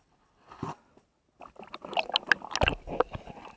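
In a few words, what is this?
water splashing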